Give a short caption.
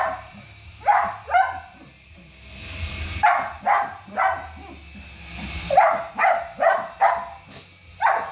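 Small dog barking in short clusters of two to four barks, again and again.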